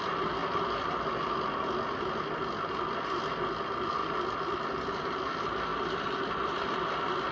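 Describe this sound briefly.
Homemade cable winch for hauling custard apples down a mountainside, with a bicycle-wheel rim as its drum, running steadily with a continuous mechanical whir and rattle.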